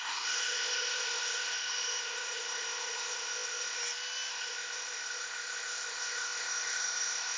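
Dremel rotary tool spinning up with a rising whine, then running at a steady high pitch as its felt polishing wheel buffs a rust-ground metal spoon lure, with a brief tick about three and a half seconds in.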